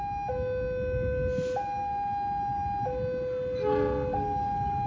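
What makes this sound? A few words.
level crossing siren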